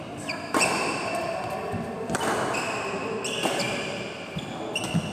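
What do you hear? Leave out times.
Doubles badminton rally: several sharp racket hits on the shuttlecock and the players' quick footwork on the court, echoing in a large indoor hall.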